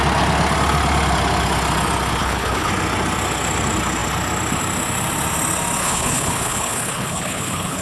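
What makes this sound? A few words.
tractor engine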